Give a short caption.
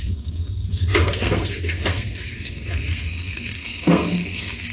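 Cooking oil sizzling in an aluminium kadai as it heats, a steady light hiss.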